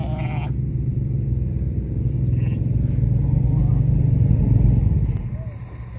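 A lamb bleats at the start, with another short sheep call later, over a steady low engine rumble that grows louder and then fades away about five seconds in.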